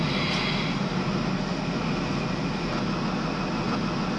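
Steady running noise inside the cab of a Class 43 HST power car on the move: diesel engine and wheels on rail, with a brief hiss in the first second.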